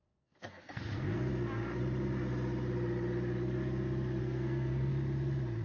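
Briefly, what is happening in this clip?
Range Rover Classic engine on its first start-up.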